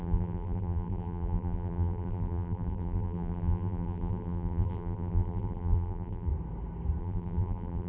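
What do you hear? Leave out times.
Cabin noise of a Boeing 737-800 taxiing: a steady, loud low rumble with constant hums, and uneven low thuds from the rolling aircraft.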